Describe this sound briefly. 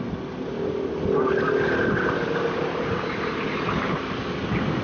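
Street sound in a quiet city lane: a steady low hum, a few sharp clicks.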